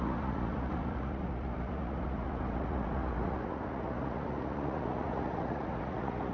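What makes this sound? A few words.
excavator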